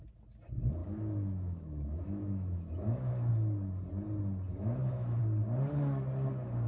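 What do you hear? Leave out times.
Turbocharged Honda Jazz (GK) four-cylinder engine with a manual gearbox, heard from inside the cabin under hard acceleration.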